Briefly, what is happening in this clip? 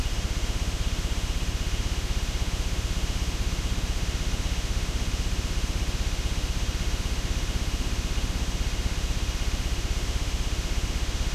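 Electrical mains hum and buzz on an old videotape's audio track, with no programme sound.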